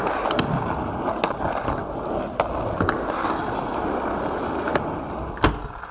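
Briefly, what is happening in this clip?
Skateboard wheels rolling over rough asphalt, a steady gritty rumble.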